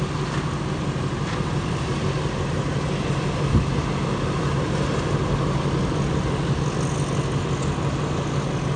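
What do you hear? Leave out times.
Alsthom diesel-electric locomotive running under load as it pulls a freight train out of the station: a steady low engine hum growing gradually louder as it draws nearer.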